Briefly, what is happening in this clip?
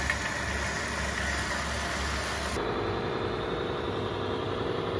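Radio-controlled model trucks running: a steady engine-like drone with a motor whine.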